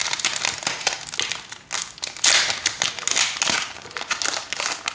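Foil wrapper of a Pokémon trading-card booster pack crinkling as it is handled, a dense run of crackles with the loudest bursts about halfway through.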